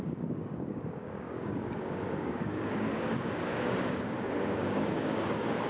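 Class 57 diesel locomotive approaching, its EMD two-stroke diesel engine and its wheels on the rails growing steadily louder from about one and a half seconds in, over a low rumble of wind on the microphone.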